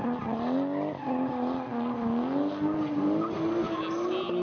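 A car engine held at high revs while drifting, its pitch wavering up and down with the throttle and climbing slightly, with the tyres screeching as they slide.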